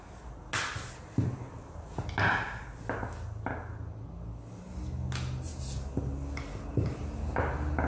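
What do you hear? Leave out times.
A few sharp knocks and taps of things being handled and set down on a worktable.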